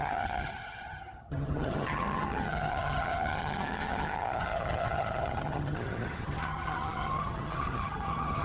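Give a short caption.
Car engine revving up and down while the tyres squeal in long wavering howls through drifts, heard from inside the cabin.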